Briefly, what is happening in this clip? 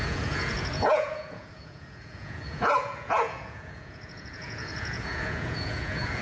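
Dog barking: one sharp bark.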